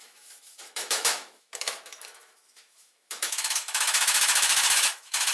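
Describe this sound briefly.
Galvanised sheet-metal duct being fitted and worked into place, heard sped up in fast motion. First come metal clattering and scraping with a few sharp knocks.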